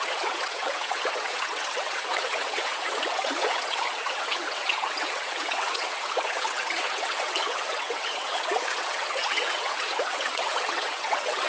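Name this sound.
aquarium water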